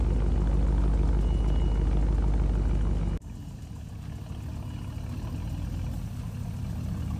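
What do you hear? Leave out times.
Porsche Cayenne engine idling through a newly made side-exit exhaust with the stock muffler removed, a steady low engine note, quite a bit louder than stock.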